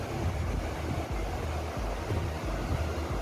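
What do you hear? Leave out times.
Water rushing down a small garden cascade and pouring over a low weir: a steady rushing noise with a fluttering low rumble underneath.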